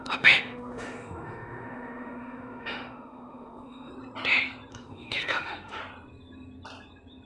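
Hushed voices in short bursts a second or two apart, over a faint steady hum.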